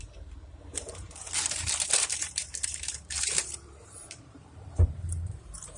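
Handling noise from a wet mobile-phone circuit board being turned over in the hands: irregular clicks and rustling, with a stretch of hiss in the middle and a louder knock about four and a half seconds in.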